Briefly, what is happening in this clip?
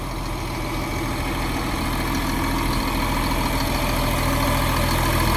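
John Deere tractor's diesel engine idling steadily.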